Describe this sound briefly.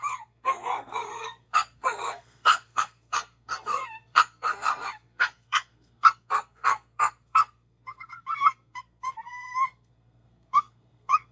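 Tiny Chihuahua yapping while playing.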